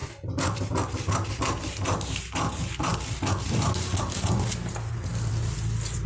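Scissors snipping through a newspaper pattern in quick, even strokes, about four or five snips a second, stopping about five seconds in.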